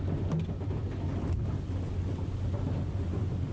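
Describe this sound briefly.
Steady hiss and splatter of water spray jetting from a pole-and-line tuna boat's side onto the sea, over a steady low hum from the boat's engine.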